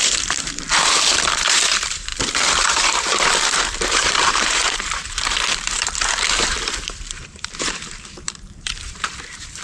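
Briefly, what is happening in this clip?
Dry fallen leaves rustling and crackling as gloved hands dig through the leaf litter, with many sharp little crackles.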